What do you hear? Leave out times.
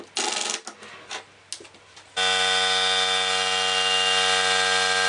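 A Ryobi cordless drill/driver runs in a few short bursts, driving hinge screws into plywood.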